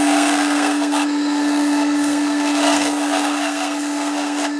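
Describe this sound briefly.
Wood lathe running with a steady hum while a bowl gouge cuts a recess and foot into the base of a dry maple bowl blank.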